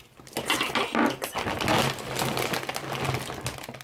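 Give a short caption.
Thin plastic bag crinkling and rustling as it is cut open with scissors and pulled apart, in irregular bouts with short pauses.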